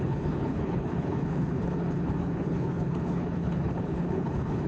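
Steady cabin noise inside an Airbus A320-214 airliner in descent: an even rush of airflow and engine noise with a constant low hum.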